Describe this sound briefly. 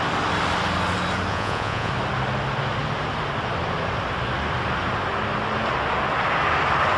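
Road traffic and an approaching electric tram.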